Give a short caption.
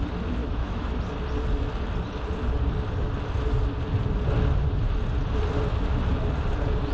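Steady rumble of wind and road noise while riding a bicycle, with a faint steady hum underneath.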